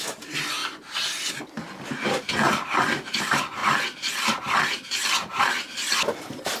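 Stanley Bailey hand plane cutting a fine chamfer along the edge of a wooden board, in quick repeated strokes of about two a second.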